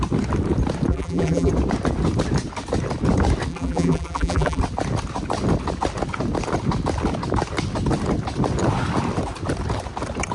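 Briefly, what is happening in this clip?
Horses' hooves clip-clopping as they are ridden along a trail: a continuous, uneven run of hoofbeats.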